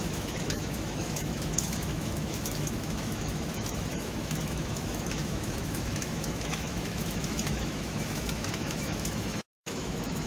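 Steady rain falling, a dense patter of small drop ticks over an even hiss. The sound cuts out completely for a split second near the end.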